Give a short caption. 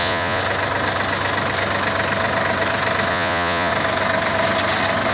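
New Holland tractor's diesel engine running steadily while it pulls and drives a PTO-powered potato digger.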